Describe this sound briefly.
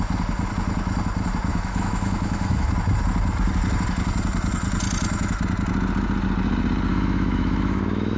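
Ducati 748R's L-twin engine running as the bike is ridden at low speed.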